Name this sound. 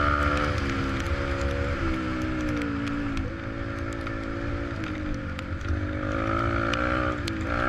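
motorcycle engine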